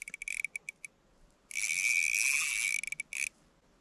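Spinning reel's drag buzzing as a hooked fish runs and pulls line off: a few short stutters, then one long run of about a second and a half, and a brief last burst.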